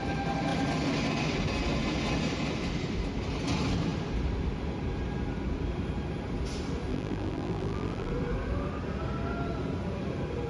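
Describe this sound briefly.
Container gantry crane at work unloading a container ship.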